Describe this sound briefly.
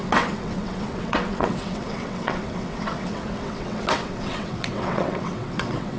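Kitchen cookware handled over a steady low hum.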